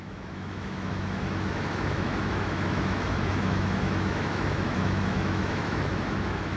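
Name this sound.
engine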